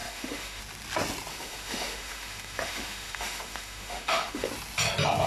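Beef fried rice sizzling in a wok while a wooden spatula stirs and tosses it, with scrapes and knocks of the spatula against the pan that come thickest in the last two seconds.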